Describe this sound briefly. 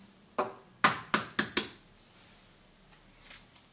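Eggs clicking against a plastic egg tray and against each other as they are picked out.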